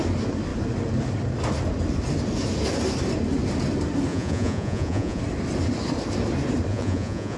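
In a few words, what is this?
freight train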